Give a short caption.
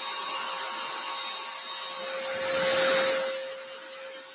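Bissell CrossWave wet-dry floor cleaner running on carpet.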